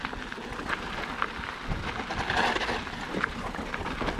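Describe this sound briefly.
Mountain bike ridden over a rough trail: tyres on dirt and rock, the bike rattling with many sharp knocks over a low, steady rumble.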